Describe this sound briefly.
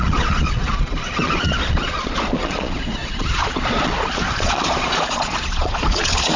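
Water and handling noise aboard a fishing kayak.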